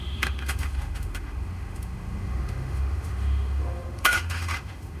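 Sharp metal clicks and rattles of an LGA1700 CPU socket's retention lever and load plate being released and swung open. The loudest clatter comes about four seconds in, over a steady low hum.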